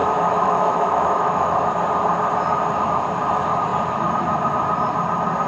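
East Midlands Railway diesel multiple unit running away on the line, a steady diesel engine drone with rail noise that slowly fades as the train recedes.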